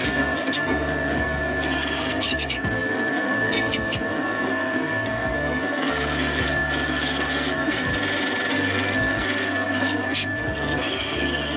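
A motorised machine tool running as it cuts an aluminium plate. It gives a steady high whine over a low hum that steps up and down in pitch every second or two, with short bursts of scratchy cutting noise a few times.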